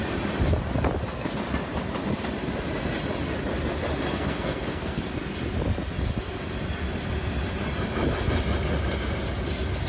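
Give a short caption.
Freight train of tank cars and covered hoppers rolling past at close range: steel wheels clacking over rail joints with a steady rumble.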